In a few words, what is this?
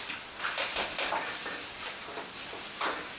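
wiping cloth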